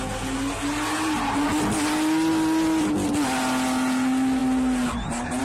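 Car engine held at high revs while the rear tyres spin and squeal on the tarmac in a burnout or donut. The engine note stays high and steady, dipping and rising again a couple of times.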